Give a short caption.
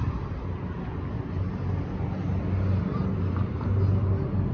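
Street traffic.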